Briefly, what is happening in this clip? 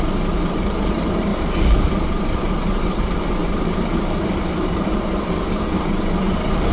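Scania K230UB city bus's five-cylinder diesel engine and drivetrain, heard from inside the passenger cabin. It runs steadily.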